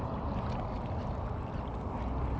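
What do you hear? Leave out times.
Wind buffeting the microphone over small waves lapping against a rocky shoreline: a steady rushing noise with a low rumble and faint scattered ticks.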